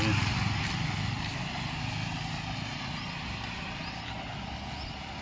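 Motor vehicle engine noise on the road: a low, steady rumble, loudest at the start and fading away.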